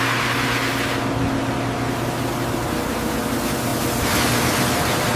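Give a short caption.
Hiss of paint spray guns.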